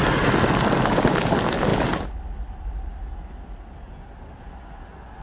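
A massed army roaring war cries, a dense, loud din that cuts off abruptly about one and a half seconds in, leaving a quieter, steady low rumble.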